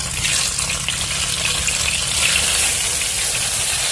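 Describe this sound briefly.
Boiled eggs dropped into hot oil in a frying pan, setting off a sudden loud sizzle that carries on.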